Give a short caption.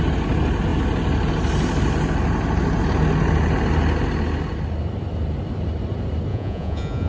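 Budd RDC-1 self-propelled diesel railcar running close by.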